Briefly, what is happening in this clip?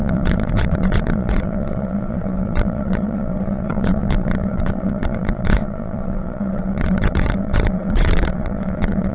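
Steady riding noise picked up by a camera fixed to a moving bicycle: a constant hum and road rumble with frequent sharp rattles and clicks as the bike and mount jolt over the road surface.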